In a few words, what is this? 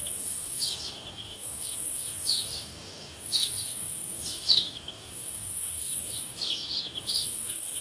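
birds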